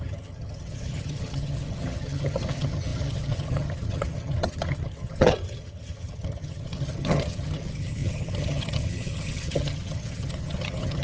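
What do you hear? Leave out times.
Mountain bike riding a dirt trail covered in dry leaves: tyres rolling over leaves and ground with a steady rumble of wind on the microphone, and scattered knocks and rattles from the bike over bumps.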